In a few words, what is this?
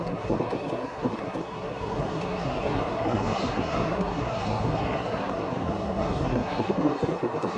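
jet engine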